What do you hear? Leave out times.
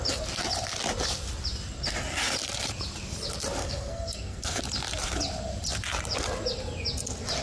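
A knife blade prying and scraping into a rotting palm trunk, its dry fibres crackling and snapping in sharp, irregular clicks throughout. Chickens cluck faintly underneath.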